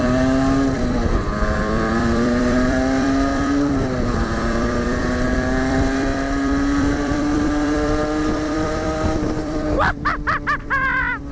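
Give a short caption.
50cc motorcycle engine pulling away.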